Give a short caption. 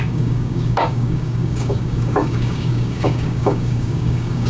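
Metal wrench clinking and ratcheting on the main bearing cap nuts of a Hercules 2½ HP engine: a few sharp metallic clicks.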